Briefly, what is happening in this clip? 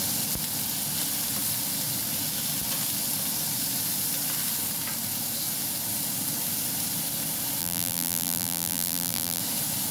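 Sliced chicken fillet stir-frying in a hot nonstick frying pan: a steady sizzling hiss, with a few faint clicks of the wooden spatula against the pan.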